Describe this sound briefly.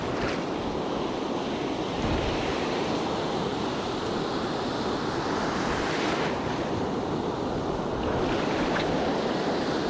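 Ocean surf breaking and washing up the beach in a steady rush, swelling brighter now and then as waves break, with wind buffeting the microphone.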